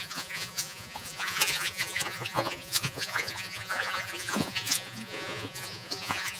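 Water splashing and trickling in a stainless-steel bowl as hands wash raw chicken breast pieces, with irregular small splashes and drips throughout.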